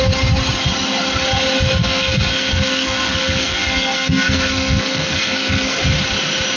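Handling noise: irregular soft low thumps and rubs as the wooden handle is turned in the hands close to the microphone, over a steady faint hum.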